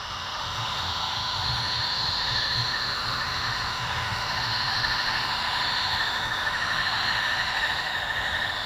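HO scale model diesel locomotive running with its freight train on the layout: a steady whirring hum with a higher wavering hiss, without pause.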